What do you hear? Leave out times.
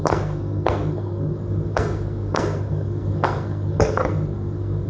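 Square rainbow silicone pop-it fidget toy (6×6 bubbles) being pressed bubble by bubble.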